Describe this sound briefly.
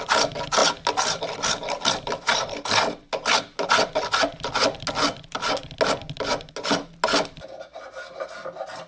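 Wood rasp shaping a walnut shotgun stock in fast back-and-forth scraping strokes. A few light strokes come first.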